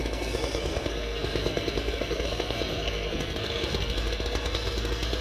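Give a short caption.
An engine runs steadily throughout, with a couple of short knocks.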